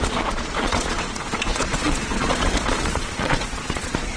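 Mountain bike rolling down a wet, muddy downhill trail, heard from a chin-mounted camera: a steady rush of tyre and wind noise, broken by many quick clicks and knocks as the bike rattles over roots and bumps.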